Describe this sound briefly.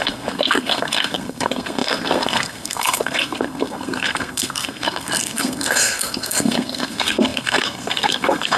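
Close-miked eating sounds: chewing and biting of spicy cheese ramen noodles and chewy rice cakes.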